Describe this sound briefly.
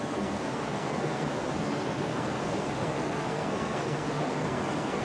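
Upland river rushing over rocks and small falls: a steady rush of water.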